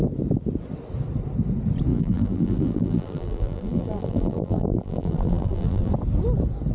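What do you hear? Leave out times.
Snowboard sliding and scraping over snow, with heavy wind noise buffeting the action camera's microphone; the rushing noise rises and falls as the rider carves down the run.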